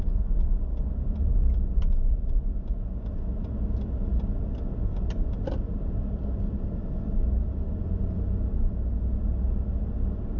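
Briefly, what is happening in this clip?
A car being driven: a steady low rumble of engine and road noise.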